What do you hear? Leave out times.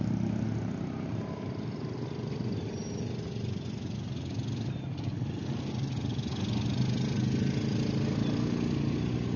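A vehicle engine running on the move.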